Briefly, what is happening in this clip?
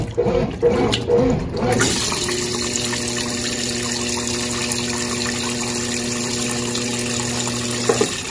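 Brastemp Baby Mondial top-loading washing machine agitating its load in water during the rinse: a rhythmic sloshing and churning from the agitator.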